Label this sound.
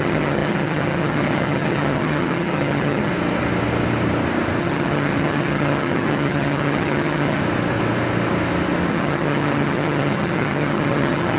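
fire truck engine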